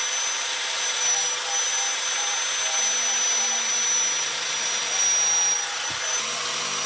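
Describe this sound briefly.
Electric angle grinder with an abrasive disc running at a steady high whine while grinding the metal ferrule of a knife handle.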